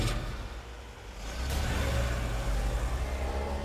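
Car engine revving as the car pulls away: a loud burst at the start, then a low steady rumble building about one and a half seconds in.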